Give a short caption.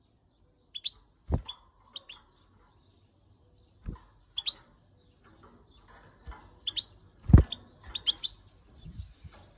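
European goldfinch giving short, high call notes in irregular bouts.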